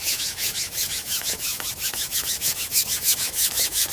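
Carbon fishing pole being shipped out, its length sliding and rubbing as it is pushed out, with a fast even swishing pulse of about six or seven a second.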